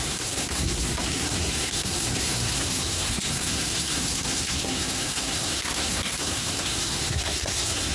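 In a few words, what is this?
rain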